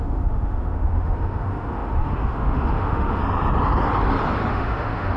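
Road traffic: a car passing along the street, its noise swelling to loudest about three to four seconds in and then fading, over a steady low rumble.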